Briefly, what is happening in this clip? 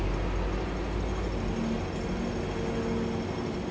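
Hong Kong double-decker tram running along its street track, heard from inside the upper deck: a steady rumble of wheels on rails, with a few brief faint whines.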